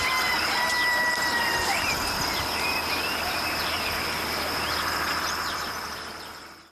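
Rural village ambience: a rooster crowing once for about two seconds near the start, over a steady high insect trill. The sound fades out near the end.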